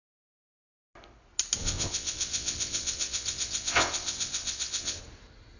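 Gas stove spark igniter ticking rapidly, about ten clicks a second, starting about one and a half seconds in, with one louder snap about four seconds in. The clicking stops after about three and a half seconds as the burner lights, leaving a soft steady hiss of burning gas.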